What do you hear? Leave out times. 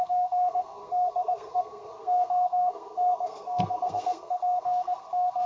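Morse code (CW) from an ICOM IC-705 transceiver's speaker on the 20 m band.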